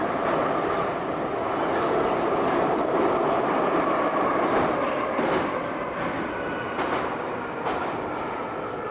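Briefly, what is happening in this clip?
An old Soviet-built Moscow Metro train of the Ezh/Em series (81-710/712/508T), heard from inside a car as it runs through a tunnel: a loud, steady rumble with a whine and clacks over the rail joints.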